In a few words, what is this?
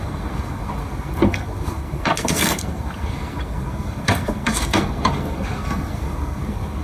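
water splash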